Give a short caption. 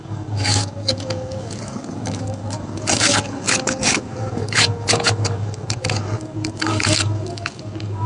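Short rustling and scratchy scraping noises in irregular clusters, from a kitten's fur rubbing against a phone held close to it. A faint low hum runs underneath.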